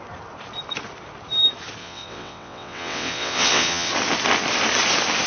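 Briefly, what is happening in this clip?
Dry brown compost material poured from a sack onto a compost pile in a pallet bin.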